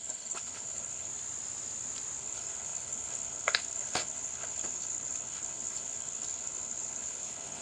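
Insects droning steadily at a high pitch, with a couple of brief clicks near the middle.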